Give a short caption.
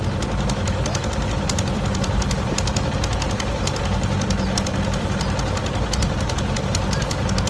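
A fishing boat's stern-mounted engine idling steadily, with a dense clatter of ticks over a low hum.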